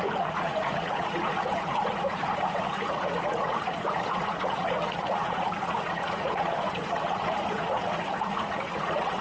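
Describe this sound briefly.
Running water trickling steadily, a continuous babble of many small splashes with no breaks.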